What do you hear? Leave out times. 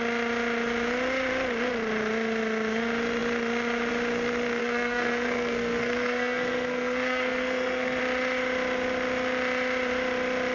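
Electric motor and gears of a Tamiya radio-controlled car whining steadily at speed, the pitch creeping slowly upward.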